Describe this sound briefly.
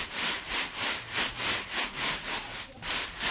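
Dishes being scrubbed with a scouring pad.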